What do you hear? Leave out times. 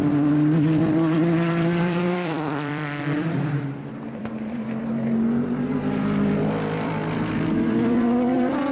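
Race cars accelerating hard past the track, engines climbing in pitch through the gears with a step down at each upshift, several times over.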